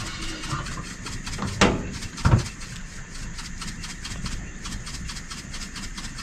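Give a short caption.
Metal seasoning shaker shaken over raw fish in rapid light rattling runs, with a few sharper knocks and clicks from handling the fish and the plate. A faint steady high hiss runs underneath.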